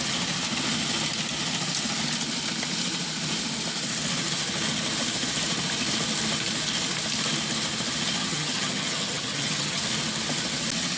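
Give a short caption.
Motor-driven rotary drum sieve (trommel) running steadily, its turning drum tumbling vermicompost as it sifts it, with a steady mechanical hum and the rush of compost in the drum.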